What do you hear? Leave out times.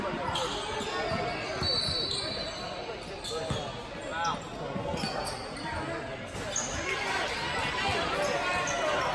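Basketball bouncing on a hardwood gym floor during play, with players' and onlookers' voices calling out throughout, echoing in the large hall.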